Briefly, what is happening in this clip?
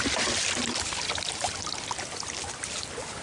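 Water splashing and dripping in three bursts, heard as a landing net is dipped in and hauled up out of the water with a herring in it, over a steady tape hiss.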